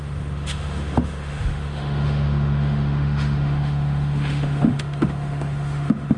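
A steady low mechanical hum with a few sharp knocks and clicks of a plastic airbox being handled and pushed into place in a van's engine bay, the clicks bunched near the end.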